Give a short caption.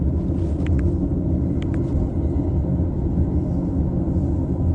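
Running noise inside the double-decker Green car of a JR East E233 series electric train: a steady low rumble, with a few faint clicks over it.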